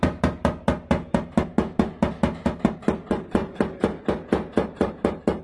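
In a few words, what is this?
tapping tool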